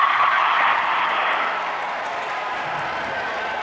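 Gym crowd cheering and applauding a made three-pointer, loudest at first and dying down over about two seconds.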